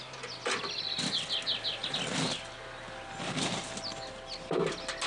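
Scattered knocks and clatter of wooden deck planks being handled, loudest about four and a half seconds in. A small bird sings a quick run of short falling notes about half a second in.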